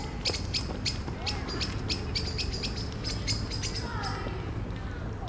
Roma, IT, Parco Villa Torlonia - At dawn
At dawn in the park of Villa Torlonia in Rome: ranting blackbirds, dogs, joggers, children, a small babbling well, a plane approaching Roma Ciampino... Tascam RD-2d, internal mics.